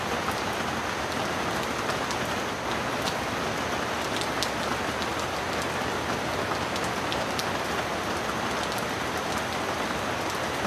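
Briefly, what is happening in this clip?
Steady rain falling on a surface, with scattered sharp ticks of single drops. No thunder is heard.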